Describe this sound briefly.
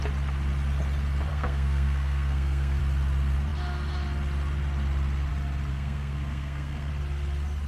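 Mini excavator's diesel engine running steadily while it grades and backfills.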